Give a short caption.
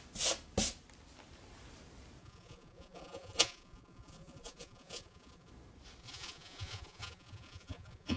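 Cordless drill with a twist bit boring holes in a fibreboard panel: four short trigger bursts.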